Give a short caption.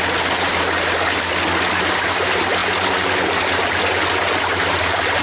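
Fast-flowing forest stream running and trickling in a steady, even wash.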